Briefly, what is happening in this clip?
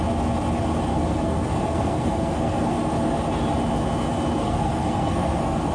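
Cabin noise of a Boeing 737-500 in flight after takeoff, heard from a seat beside the wing: the CFM56-3 turbofan engines' steady drone, with a few steady tones running above the low rumble.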